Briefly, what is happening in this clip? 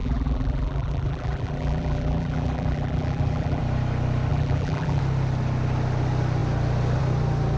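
Honda Rancher 420 ATV's single-cylinder four-stroke engine idling with a fast, even pulse.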